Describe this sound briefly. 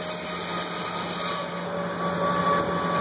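Sawmill machinery running: a loud, continuous mechanical din from the saws, motors and timber-handling rollers, with a steady low hum throughout and whines that come and go above it.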